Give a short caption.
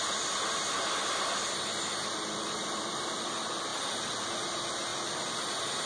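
Intake and turbo noise of a MK3 Ford Focus ST's 2.0-litre turbocharged EcoBoost four-cylinder, heard from inside the air box: a loud rush of air through the filter that surges and falls away as the engine load changes.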